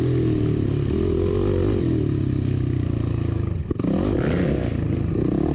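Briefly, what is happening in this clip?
Yamaha dirt bike engine running loud and close, revving up and down as the rider works the throttle through the trail, with chassis clatter over the bumps.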